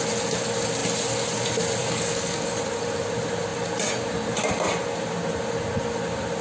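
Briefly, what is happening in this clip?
Scrambled eggs and tomatoes frying in a stainless steel pan, a steady hiss, while a metal spatula scrapes and taps against the pan about a dozen times.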